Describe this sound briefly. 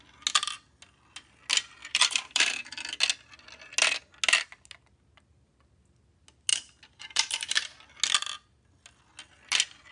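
Marbles rolling and clattering through a plastic marble run, rapid clicks as they strike the track pieces and drop into the plastic catch tray. They come in several bursts.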